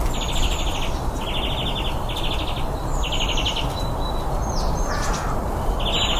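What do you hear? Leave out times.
Small garden birds, blue tits among them, giving short high chirps and calls one after another without pause, over a steady low background rumble.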